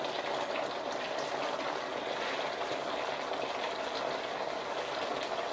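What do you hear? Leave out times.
Thick beef-and-tomato bolognese sauce simmering in a deep pan, a steady bubbling, spattering sizzle.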